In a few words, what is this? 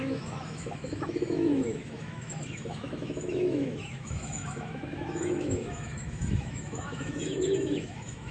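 pigeon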